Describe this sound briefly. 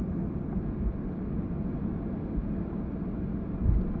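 Steady rumble of an airliner cabin as the jet taxis on the ground after landing, engines at idle.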